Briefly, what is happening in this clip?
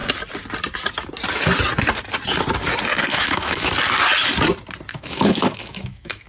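Cardboard trading-card blaster box being torn open and its stack of foil packs pulled out: a few sharp snaps.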